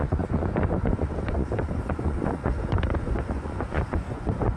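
Wind buffeting the microphone over the low rumble of a moving vehicle, with rapid irregular crackles.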